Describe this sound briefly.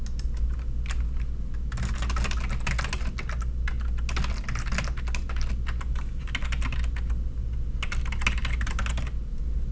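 Computer keyboard typing in bursts of quick keystrokes with short pauses between them, as text is entered into form fields, over a steady low hum.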